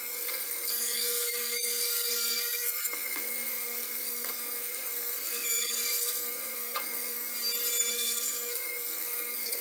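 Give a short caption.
Table saw running steadily while cutting rabbets into the edges of 3/4-inch maple plywood panels, in about eight short passes. Each pass is a burst of blade-in-wood cutting noise over the motor's hum.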